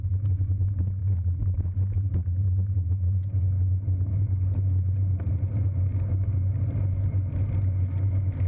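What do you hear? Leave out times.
Steady, loud low rumble of a bicycle ride over wet city pavement, picked up through a seat-post-mounted GoPro's sealed housing, with muffled road traffic mixed in.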